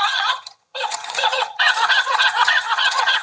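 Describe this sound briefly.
Battery-powered plush monkey toy playing its recorded monkey cries through its small speaker, set off by having its banana taken away.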